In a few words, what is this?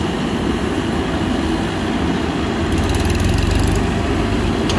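backhoe loader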